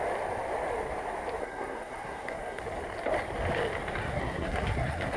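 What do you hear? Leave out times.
A bicycle being ridden, its tyres rolling over the path with a steady rushing noise.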